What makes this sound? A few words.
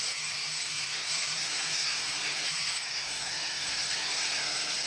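quadcopter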